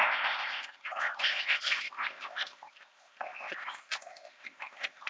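Shallow seawater splashing and sloshing around the bamboo poles of an oyster rack, in irregular bursts that are loudest in the first three seconds and weaker after.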